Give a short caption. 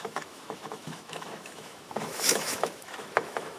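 Aluminium foil pie plates crinkling and scraping, with small clicks, as hands fasten the two plates together with twist ties.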